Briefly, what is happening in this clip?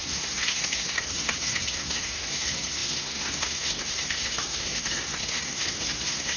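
Steady rainstorm: rain falling without let-up, a dense patter of drops.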